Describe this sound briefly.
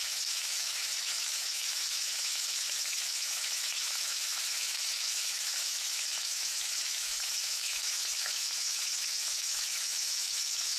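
Tortillas dipped in red chile sauce frying in olive oil in a nonstick skillet: a steady sizzle with fine crackling.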